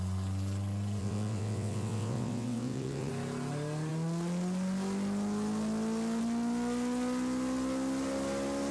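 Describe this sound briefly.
Tuned Mitsubishi Lancer race car's engine on a chassis dyno.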